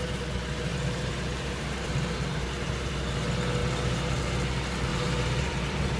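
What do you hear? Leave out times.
Tracked combine harvester's diesel engine running steadily as the machine crawls along, a constant low drone with a steady whine above it.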